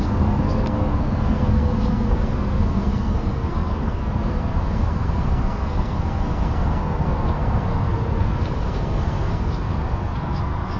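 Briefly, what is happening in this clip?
Steady low rumbling outdoor background noise, with faint short high chirps now and then.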